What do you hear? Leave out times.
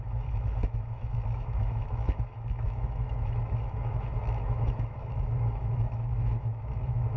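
Loud, steady wind and road rumble on a handlebar-mounted GoPro's microphone as a bicycle rolls along at speed, with frequent small knocks from bumps in the pavement.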